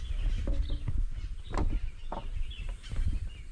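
Footsteps knocking on the planks of a wooden footbridge at an uneven walking pace, over a steady low rumble, with short bird calls in the background.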